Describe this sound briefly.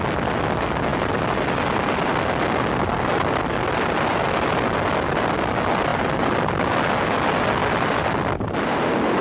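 Loud, steady rush of wind buffeting the microphone, swelling and easing slowly, with no clear engine tone.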